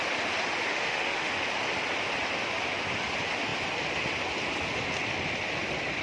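Floodwater rushing in a fast current: a steady, even rush of water with no breaks.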